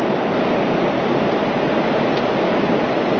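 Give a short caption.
Steady rushing of river current over rocks, an even wash of water noise with no break.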